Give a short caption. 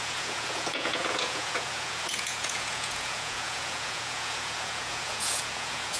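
Aerosol spray can of primer hissing as it is sprayed onto bare sheet metal.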